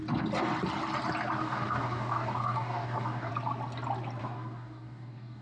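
Toilet flushed: a clunk of the flush mechanism about half a second in, then water rushing into the bowl for about four seconds before fading. The bowl stays full of murky brown water, not draining away.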